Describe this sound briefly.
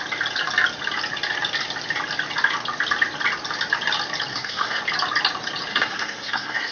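Steady trickling and splashing of aquarium water: a dense, unbroken crackle of many small splashes.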